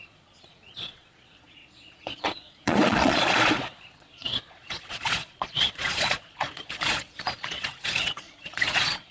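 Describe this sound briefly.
Pond water splashing and sloshing as a person wades in the shallows and handles a plastic-bottle fish trap.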